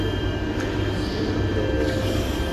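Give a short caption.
Red Deutsche Bahn electric regional train running at the platform: a steady low hum with faint, steady electrical tones over it.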